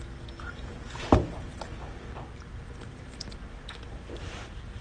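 Small clicks and mouth noises as a candy wrapper is pressed onto the front teeth with the fingers, with one loud sharp thump about a second in.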